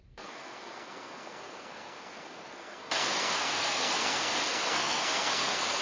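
A quieter steady hiss, then, about two and a half seconds in, the even rush of a waterfall pouring over rocks cuts in suddenly and holds.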